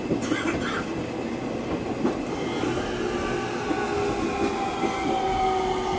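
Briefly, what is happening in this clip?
Onboard running sound of the E231 series 900-subseries motor car MoHa E231-901: its Hitachi IGBT VVVF inverter whine, several tones falling slowly in pitch as the train slows, over the steady rumble of wheels on rail with scattered short clicks.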